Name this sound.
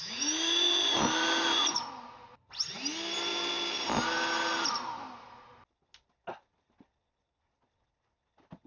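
ball blaster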